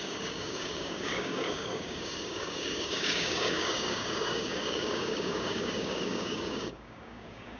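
Water from a garden hose running into a wash bucket, a steady rush that cuts off suddenly near the end.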